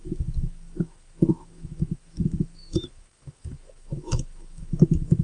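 Computer keyboard being typed on: quick runs of muffled key strokes with short pauses between words.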